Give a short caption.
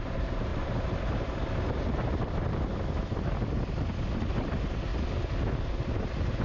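A steady motor drone with a few held tones over a low rumble, mixed with wind noise, unchanging throughout.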